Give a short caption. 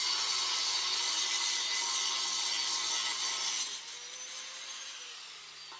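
Angle grinder cutting metal with a steady grinding whine.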